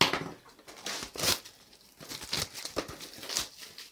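Clear plastic shrink-wrap film crinkling and tearing as it is peeled off a DVD box, in a string of irregular crackles and rustles; the film clings to the box.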